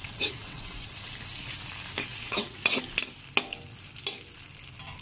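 Onion, garlic and flaked pomfret sizzling in hot oil in a pan while it is stirred, a steady frying hiss with the stirring utensil scraping the pan in several quick strokes, most of them between about two and four and a half seconds in.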